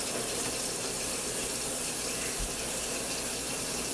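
Kitchen faucet running a steady stream of water into the sink and down through a newly installed garbage disposal, a leak test.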